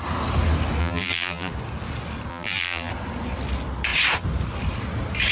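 A wire-mesh sieve ladle scraping through sand in a large iron wok and sand pouring back through its mesh as fryums are sifted out. It comes as about five short, sharp gritty strokes, one every second and a half or so.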